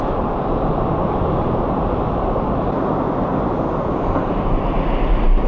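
Steady rush of a fast mountain stream, with a brief low rumble swelling near the end.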